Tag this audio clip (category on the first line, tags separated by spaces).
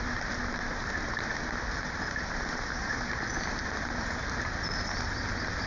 Soundscapes > Nature
sound-installation nature natural-soundscape modified-soundscape raspberry-pi alice-holt-forest Dendrophone artistic-intervention phenological-recording data-to-sound soundscape weather-data field-recording